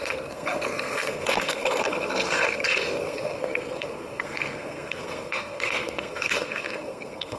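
Inline skate wheels rolling and scraping on asphalt, with sharp clacks of hockey sticks hitting the ball and the pavement; the loudest two clacks come about a second in.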